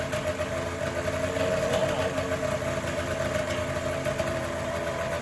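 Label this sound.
snowmobile engine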